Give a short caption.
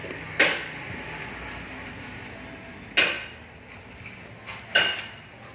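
Sliding side door of a 2008 Hyundai Starex van being worked by its handle.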